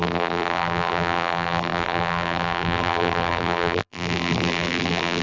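Steady outdoor city-street noise: traffic hum and wind on the microphone, with faint voices underneath. It cuts to silence for an instant about three and a half seconds in, then carries on.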